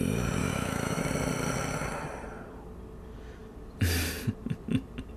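A whooshing effect starts suddenly and fades away over about three seconds. About three and a half seconds in comes a short breathy exhale, a sigh, followed by a few faint mouth clicks.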